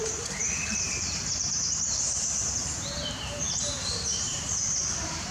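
Outdoor nature ambience: repeated high-pitched chirping and trilling, some phrases stepping down in pitch, over a low steady rumble.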